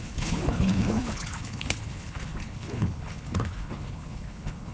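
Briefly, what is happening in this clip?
Small wooden boat on a river being worked by hand: light water splashes and knocks against the hull over a steady low rumble.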